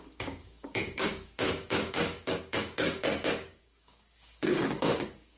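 A quick series of sharp knocks on a wardrobe's side panel, about four or five a second, with two more knocks after a short pause near the end. The knocks come as a shelf support is fitted into the row of holes in the panel.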